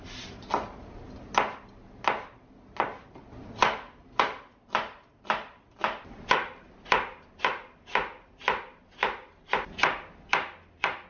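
Kitchen knife slicing an onion on a plastic cutting board: a steady run of about nineteen chops, a little under two a second. Near the end the chopping stops and a steady hiss takes over.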